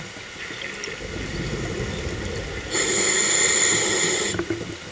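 Scuba diver breathing through a Phoenix double-hose regulator, heard underwater: a low bubbling rumble of an exhalation, then about three seconds in a hissing, whistling inhalation through the regulator that lasts about a second and a half and cuts off sharply.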